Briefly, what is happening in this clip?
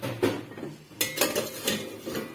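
Wire spider strainer clinking and knocking against a stainless steel stockpot as boiled cassava is scooped out of the water.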